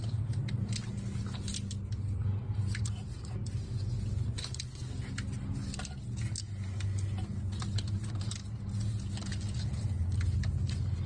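Tape being pulled off the roll and wrapped around a car wiring harness, with crackly tearing and rustling and frequent light clicks of the wires being handled, over a steady low hum.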